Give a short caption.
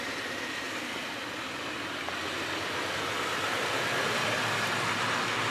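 Toyota 4Runner driving slowly past on a dirt trail.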